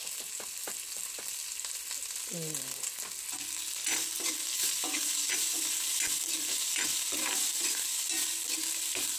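Dried small fish, onion and chilli frying with a steady sizzle in a black wok, stirred with a metal spoon. From about three and a half seconds in, the spoon knocks and scrapes sharply against the pan.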